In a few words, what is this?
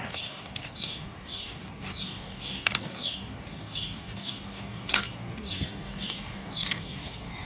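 bird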